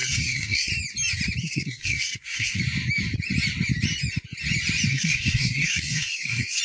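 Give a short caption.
A flock of jungle babblers chattering.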